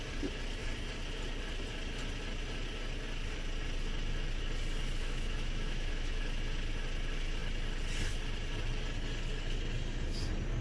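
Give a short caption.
A heavy truck's engine running with a steady low rumble and road noise.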